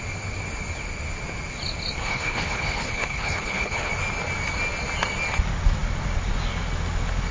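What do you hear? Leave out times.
Insects shrilling: a steady high-pitched drone with a fainter lower tone under it, broken by several short runs of rapid chirps.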